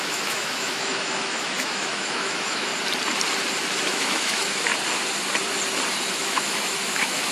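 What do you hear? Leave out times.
Outdoor ambience with a steady, high insect trill and a few scattered faint clicks.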